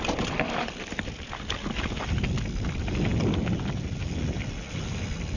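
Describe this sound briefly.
Full-suspension mountain bike riding down rock, tyres rumbling with frequent sharp knocks and rattles, and wind buffeting a helmet-mounted microphone.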